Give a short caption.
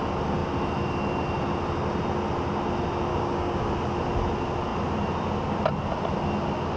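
Crane truck's engine and hydraulics running steadily with a held hum.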